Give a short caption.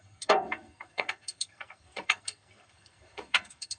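Socket ratchet wrench clicking in short irregular runs as a bolt on a truck's starter motor is turned.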